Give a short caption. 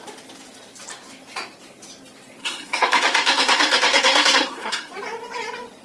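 Squeeze bottle of Titebond wood glue spluttering as glue and air are forced out of the nozzle.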